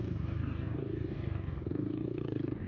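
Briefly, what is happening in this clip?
Yamaha off-road dirt bike engine running hard under load, revs rising and falling with the throttle, with clatter from the bike over rough ground.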